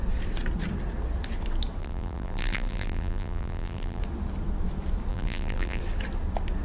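Homemade slime being stretched, folded and squeezed by hand, giving off irregular small wet clicks and crackles.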